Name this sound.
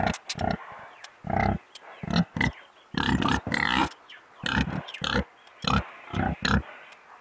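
pig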